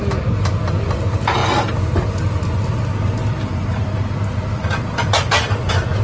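Cooking at a gas hob: a steady low rumble, a short hissing burst about a second in, and a few quick scrapes and clicks of a spatula against the frying pan near the end.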